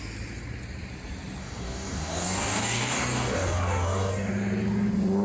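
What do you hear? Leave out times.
Car engines running, with one car accelerating away.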